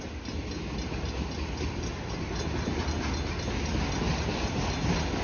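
Autorack freight cars rolling past a grade crossing at low speed: a steady low rumble of wheels on rail that slowly grows louder.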